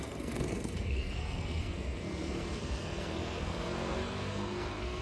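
Double-decker tour bus pulling away and driving off, its engine rumbling under load with a whine that climbs in pitch as it gathers speed.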